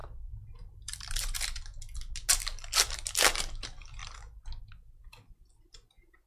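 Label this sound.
plastic wrapper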